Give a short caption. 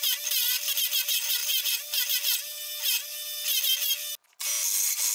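Ryobi bench grinder grinding a steel rounding-hammer head, the sound stop-start with a wavering note as the metal is pressed on and eased off the wheel.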